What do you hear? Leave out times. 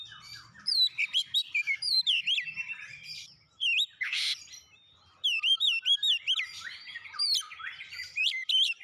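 Oriental magpie-robin singing vigorously: a fast, near-continuous stream of varied whistles, rising and falling slurs and chirps, with brief pauses.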